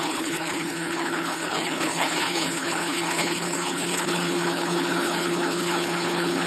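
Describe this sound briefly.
Electric mixer grinder running at speed, its steel jar grinding guava, herbs, green chilli and ice cubes into a wet chutney: a steady motor hum over dense grinding noise.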